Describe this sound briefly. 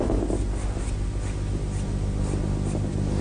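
Paintbrush scrubbing and blending oil paint on a canvas.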